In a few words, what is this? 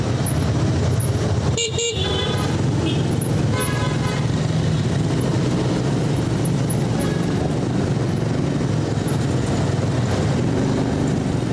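motor scooter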